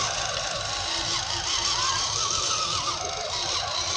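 Electric motor and gears of a 1/10-scale RC rock crawler whining, the pitch wavering up and down as the throttle and load change.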